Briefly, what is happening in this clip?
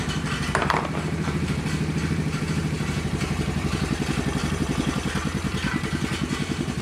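Yamaha Big Bear 400's single-cylinder four-stroke engine starting on a new replacement carburetor with fuel fed by hand.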